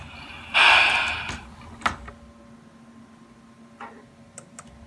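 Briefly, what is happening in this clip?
LGB Stainz garden-scale locomotive's electric motor and gears running, a low drone, in two stretches with a short pause between.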